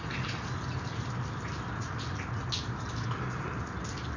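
Steady rushing background noise with a faint low hum and a few soft clicks, one clearer click near the middle.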